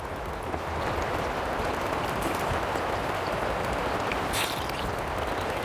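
Sliced ripe plantains frying in hot oil in a pan: a steady sizzle, with a short louder spatter about four and a half seconds in.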